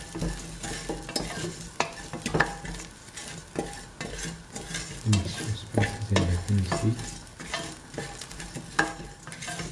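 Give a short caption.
Shallots, garlic and fennel seeds sizzling in hot oil in a stainless steel pan while they are stirred, with frequent small scraping clicks of the utensil on the metal.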